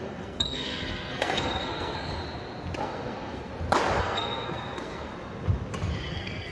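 Badminton rally in an echoing sports hall: sharp racket strikes on the shuttlecock, the hardest about halfway through, with shoes squeaking on the wooden court and footfalls between shots.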